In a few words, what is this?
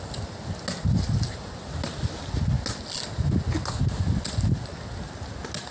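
machete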